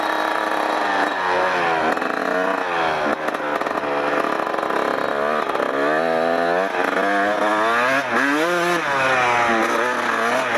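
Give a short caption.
1994 Kawasaki KX 125's single-cylinder two-stroke engine under way, its pitch repeatedly climbing and dropping back as the throttle is opened and closed.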